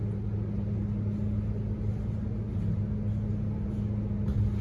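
Scania K230UB bus's five-cylinder diesel engine idling steadily with a low hum, heard from inside the bus.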